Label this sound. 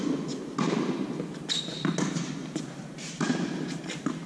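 tennis ball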